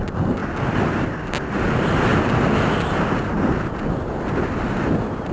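Wind rushing over a rider-worn camera's microphone as a horse gallops, swelling in the middle, with the horse's hoofbeats underneath and a couple of sharp knocks.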